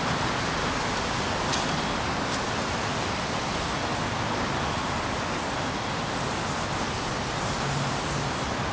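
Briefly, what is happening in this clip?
Steady city street noise of passing car traffic.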